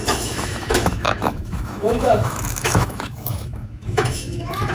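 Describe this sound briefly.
Light clicks and rustling as a gold chain bracelet is handled and lifted from its gift box.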